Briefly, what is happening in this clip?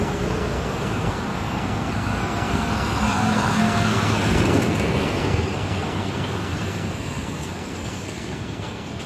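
Busy city street traffic.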